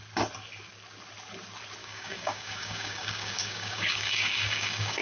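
Gravy sizzling in a wok while manchurian balls are stirred through it with a perforated ladle. The sizzle grows louder over the last few seconds, and the ladle knocks against the pan once near the start and once near the end.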